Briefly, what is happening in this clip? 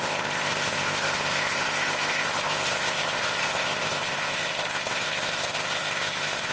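Sing Tong STT155 small tractor's engine running steadily under load while it pulls a four-disc plough through the soil.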